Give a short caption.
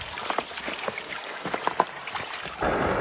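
Water pouring from a hose into a rubber stock tub, a thin stream splashing steadily.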